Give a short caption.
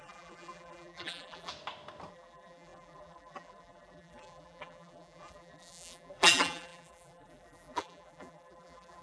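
Light metallic clicks and taps from a hand-operated fly press and steel spindle parts being handled.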